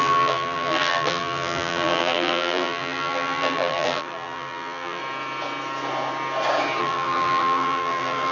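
Toy vacuum cleaner running: its small motor gives a steady high whine over a low hum, with a few short light knocks.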